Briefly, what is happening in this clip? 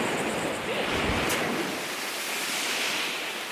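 Ocean surf washing up the beach, a steady rush of breaking waves with some wind on the microphone.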